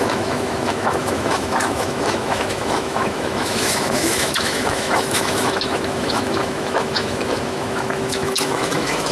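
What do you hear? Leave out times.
Close-up mouth sounds of people eating by hand: biting and chewing fried chicken, greens and rice, with irregular short clicks and smacks and a few longer noisy bursts. A steady hum runs underneath.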